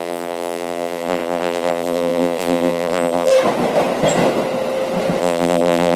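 JR Central 313 series electric train pulling away, heard from inside the carriage: a steady motor whine that rises slowly in pitch as it gathers speed. From about a second in, wheel clatter over rail joints and points grows louder.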